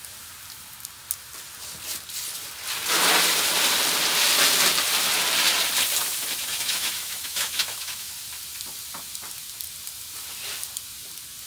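A bushel of green peanuts poured from a mesh sack into a cane kettle of hot water, a dense rush of rattling and splashing. It builds about two and a half seconds in, stays loud for several seconds, then tapers off.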